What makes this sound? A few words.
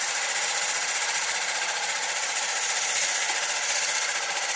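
milling machine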